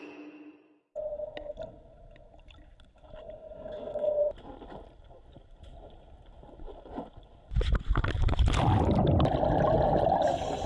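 Water heard underwater through a camera: faint muffled gurgling with a low hum, then, about seven and a half seconds in, a much louder rush of a scuba diver's exhaled bubbles that cuts off abruptly near the end.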